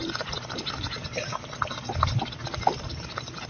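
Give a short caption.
Fine white seasoning granules sprinkled over dry spaghetti, landing as faint, scattered ticks, with a few soft low thumps.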